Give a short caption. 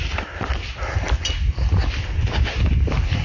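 Footsteps of a hiker walking on a dirt trail, uneven thuds under a low rumble on the handheld microphone.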